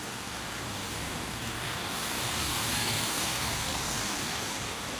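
Heavy rain falling, a steady dense hiss.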